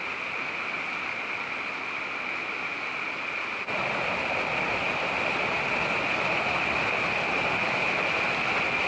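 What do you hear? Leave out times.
Small woodland waterfall and stream pouring over mossy rocks, a steady rush of water.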